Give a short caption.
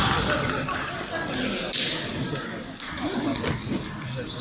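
Sports-hall ambience of a table tennis tournament: background voices and the sharp clicks of celluloid table tennis balls from play at other tables.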